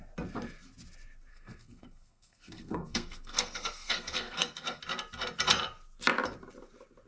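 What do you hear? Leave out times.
Hands working the fittings of a Ballard V2 Super Jack mower lift: rubbing, scraping and light clicks as a black knob is taken off the frame to remove a wrongly fitted arm.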